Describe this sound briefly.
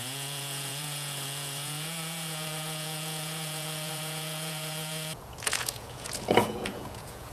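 Chainsaw on a chainsaw mill running steadily under load as it rips a white oak log.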